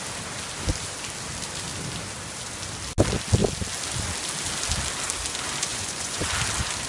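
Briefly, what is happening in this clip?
Torrential monsoon downpour: a steady hiss of heavy rain pouring onto pavement, cars and roofs.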